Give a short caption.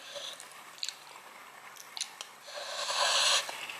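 Close-up eating sounds: a person chewing and slurping Samyang fire noodles.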